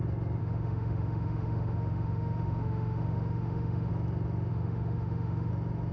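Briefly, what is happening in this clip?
Stock exhaust of a 2023 Indian FTR Sport's 1,203 cc V-twin heard onboard while riding: it cruises steadily.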